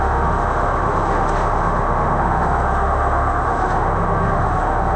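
Charter fishing boat's engine idling, a steady low hum that does not change, under a constant rush of wind and water.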